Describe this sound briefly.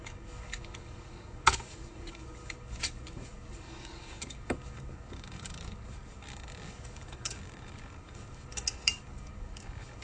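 Razor knife blade chipping and scraping cracked epoxy coating off a wooden pool cue butt.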